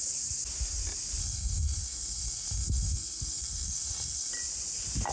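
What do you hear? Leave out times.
Steady chirring of crickets.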